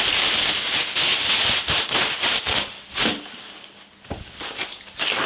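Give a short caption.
Plastic bin liner crinkling and rustling as a hand rummages in a wastebasket.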